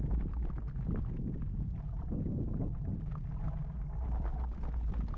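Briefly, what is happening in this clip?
Wind buffeting the microphone over the tyre noise and chassis rattle of a Pole Voima mountain bike rolling down a rocky dirt singletrack, with frequent knocks as it rides over stones and bumps.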